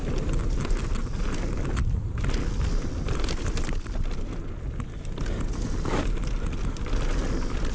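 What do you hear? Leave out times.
Wind buffeting the microphone over the rattle of an electric mountain bike riding fast down a rough forest dirt trail, with many short knocks and clicks as the bike hits bumps.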